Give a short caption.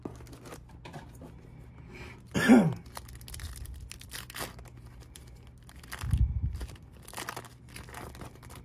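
Foil wrapper of a trading-card pack being torn open and crinkled, with a run of sharp crackles as the pack is ripped and the cards are pulled out.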